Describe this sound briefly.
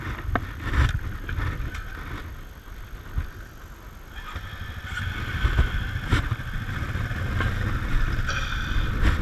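Off-road vehicle engines idling, dirt bike and ATVs, with a steady low rumble.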